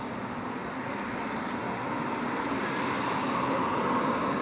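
A car driving past close by over steady road traffic noise. Its tyre and engine noise swells to a peak near the end.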